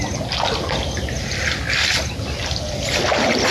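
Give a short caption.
Water splashing and trickling in a few separate bursts as a cast net is hauled up out of a shallow muddy pond, streaming from the mesh.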